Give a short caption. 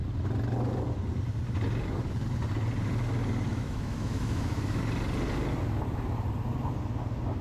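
Quad ATV engine running steadily, heard up close from the rider's seat.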